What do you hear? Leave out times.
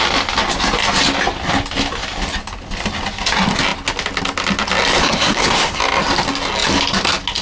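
A cardboard toy box being pried open and plastic-wrapped pieces pulled out: plastic crinkling and cardboard rustling.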